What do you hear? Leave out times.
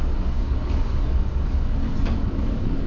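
Steady low rumble of a cargo ship's machinery and ventilation carried through the accommodation corridor.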